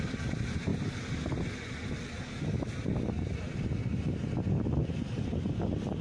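Wind buffeting the microphone: a loud, uneven rumble that rises and falls in gusts.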